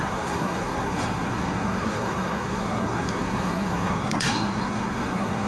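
Steady low workshop hum, with one sharp metallic clink of a hand tool against the bare engine's metal a little after three and a half seconds in, ringing briefly.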